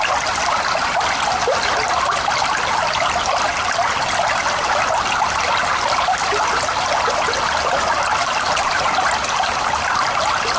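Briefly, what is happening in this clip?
A small stream trickling and splashing steadily.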